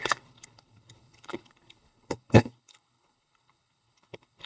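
A handful of short, soft clicks and rustles from a plastic-wrapped trading-card pack and loose cards being handled on a tabletop, the loudest about two and a half seconds in, with quiet between.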